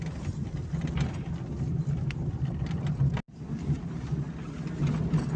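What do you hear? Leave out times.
Car engine and road noise heard from inside the cabin while driving, a steady low drone.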